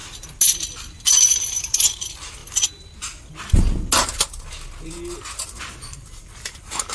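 Stainless-steel parts of a hand-cranked dough press clinking and knocking as the screw plunger is fitted onto the dough-filled cylinder and turned over a steel plate. Sharp clinks about a half to one and a half seconds in, a heavier knock about three and a half seconds in, then lighter ticks.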